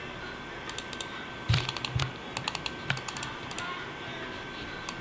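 Typing on a computer keyboard: scattered key clicks in short, uneven runs, with a couple of low thumps about two seconds in.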